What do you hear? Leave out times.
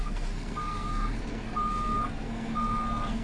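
Backhoe loader's diesel engine running under load, its pitch rising and falling as the machine works, with the reversing alarm beeping in three bouts.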